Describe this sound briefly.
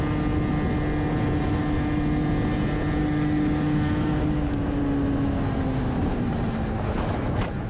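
Aprilia SR 50 scooter's two-stroke engine breathing through a LeoVince TT expansion-chamber exhaust.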